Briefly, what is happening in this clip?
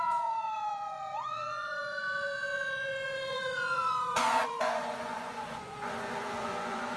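Fire truck sirens on an emergency response: several wailing tones sweeping up and down over one another, with a long siren tone falling slowly underneath.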